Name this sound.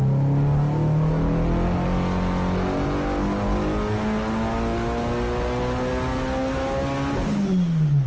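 car engine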